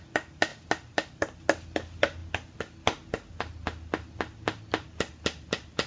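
A thin rod tapping on a hand-held bone in a quick, even rhythm, about four sharp clicks a second.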